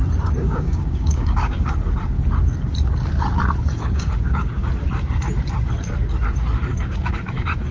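A dog panting, over a steady low rumble.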